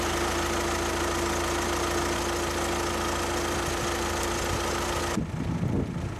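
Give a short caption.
A vehicle engine idling with a steady hum over street noise.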